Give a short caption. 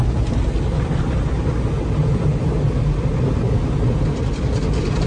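Automatic tunnel car wash heard from inside the car's cabin: a steady low rumble with water and brushes working over the body.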